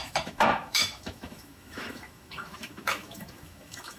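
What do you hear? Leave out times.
A spoon clinking and knocking against a glass bowl while raw liver pieces are mixed with seasoning, with soft wet sounds from the liver between the clinks. The clinks are sharp and ring briefly.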